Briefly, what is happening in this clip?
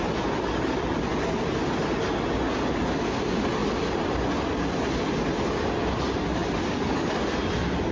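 New York City subway trains running through an underground station: a steady loud rumble with wheel clatter on the rails.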